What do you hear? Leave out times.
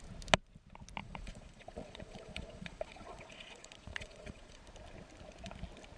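Muffled underwater sound through a GoPro's waterproof housing: water sloshing and gurgling around the camera, with many small scattered clicks and crackles.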